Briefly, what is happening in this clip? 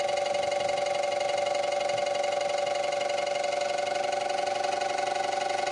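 TCM FD30 forklift engine running steadily, heard close to the torque converter bell housing. The owner traces its tok-tok knocking noise to a cracked torque converter input plate.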